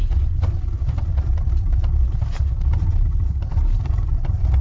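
Wind buffeting the microphone in a steady low rumble during rain, with scattered sharp taps of raindrops.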